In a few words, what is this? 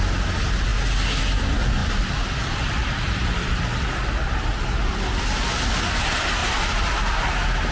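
rain and traffic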